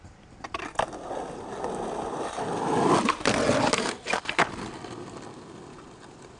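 Skateboard wheels rolling, the rumble building and then fading away, with a few sharp board clacks along the way and a quick cluster of them about halfway through.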